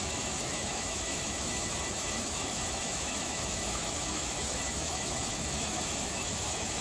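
Plaza fountain jets spraying and splashing into the basin: a steady rushing hiss of water.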